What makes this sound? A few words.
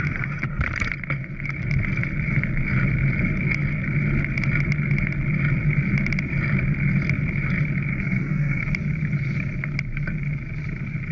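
bicycle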